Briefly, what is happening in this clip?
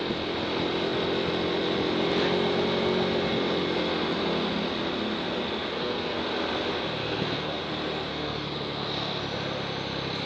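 Motor scooter engine running steadily while riding along a street, with wind rushing over the microphone.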